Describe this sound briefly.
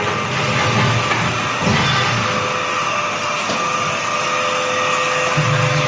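Cordless stick vacuum running steadily, a high motor whine over a constant rush of air.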